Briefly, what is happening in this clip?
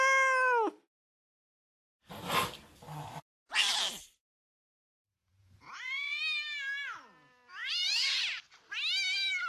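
A run of recorded angry-cat sound clips.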